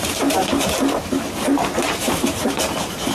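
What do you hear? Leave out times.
Two-week-old Labrador retriever puppies whimpering and squeaking in many short, irregular cries while they nurse.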